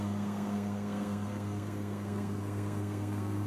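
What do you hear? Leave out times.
Bombardier Dash 8 Q400's Pratt & Whitney PW150A turboprops and six-bladed propellers at takeoff power, heard from inside the cabin right beside the propeller. The drone is loud and steady with a deep hum, through the takeoff roll and liftoff.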